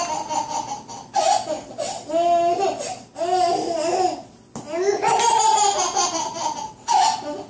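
Baby laughing in a string of short, high-pitched bursts of giggles and squeals.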